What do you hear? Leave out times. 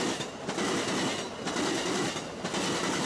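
Amtrak Hiawatha passenger train sounding three long blasts on its chime horn as it approaches; the last blast drops in pitch as the train passes.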